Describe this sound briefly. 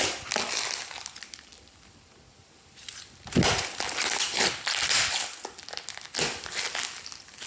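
Hands squeezing and pressing a large mound of thick slime: wet crackling and squishing in irregular bunches, with a few short pauses between.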